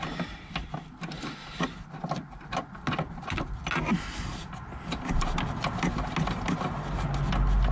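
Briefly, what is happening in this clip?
A hand key working a T40 seat-rail bolt loose under a car seat: irregular metallic clicks and small scrapes as the key is turned and re-seated.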